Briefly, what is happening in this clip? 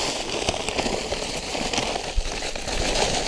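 Dry cement mix pouring out of a bag around the base of a fence post.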